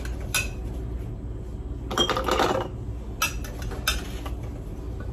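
A metal scoop clinking against a glass bowl and in-shell green peanuts clattering through a plastic canning funnel into a glass mason jar, in a few short separate bursts.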